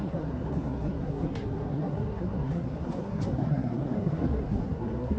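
Steady low rumble of a moving vehicle heard from inside, with a few brief sharp ticks about one and a half seconds in and again about three and a half seconds in.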